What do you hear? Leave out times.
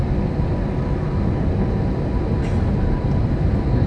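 Airliner cabin noise inside an Airbus A321 rolling along the runway: a loud, steady rumble of the wheels and engines, with a faint steady whine above it.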